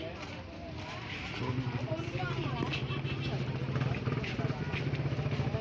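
Busy market with shoppers and vendors talking around, and an engine starting to run steadily about one and a half seconds in.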